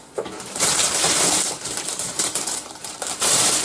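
Small plastic packets rustling and crinkling as they are handled, in short bursts, loudest near the end.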